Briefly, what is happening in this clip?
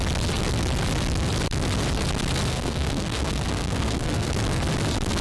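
Steady, loud rush of wind buffeting the microphone, over the Yamaha R3's parallel-twin engine running at highway cruising speed.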